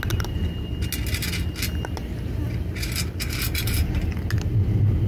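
A cat crunching dry kibble from a stainless steel bowl, with a few sharp clicks of kibble against the metal, in irregular bursts a second or less long. A steady low rumble runs underneath.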